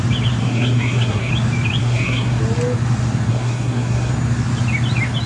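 Small birds chirping in quick, repeated high notes over a steady low hum of outdoor background noise, with a few sharp clicks near the end.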